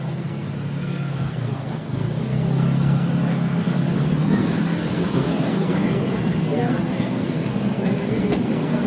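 A motor vehicle engine running steadily with a low hum, with people talking around it; the sound breaks off abruptly just before the end.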